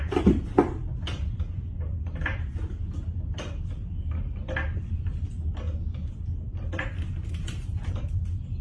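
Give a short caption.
Hydraulic floor jack being pumped by its long steel handle.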